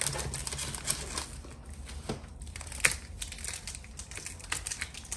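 Plastic wrapping crinkling and crackling as a child's fingers work at it, in irregular small crackles with one sharper crackle about two and a half seconds in.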